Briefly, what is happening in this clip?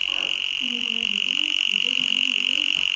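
Smartphone speaker playing a steady high-pitched buzzing tone, a sound track meant to act on mosquitoes.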